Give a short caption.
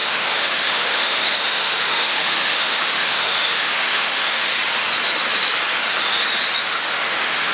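HO scale model freight trains running on track.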